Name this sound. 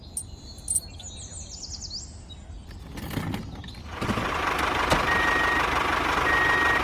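toy tractor motor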